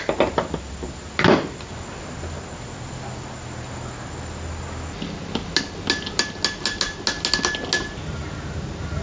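Cutters clicking onto a 12 V compressor power cable, then snipping through it with one loud snap about a second in. Later a ratchet crimping tool clicks about a dozen times in quick succession as it crimps an Anderson plug contact onto the wire.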